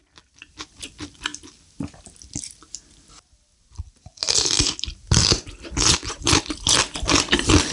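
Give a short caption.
Close-miked eating: slurps of black bean instant noodles and crunchy chewing of kimchi.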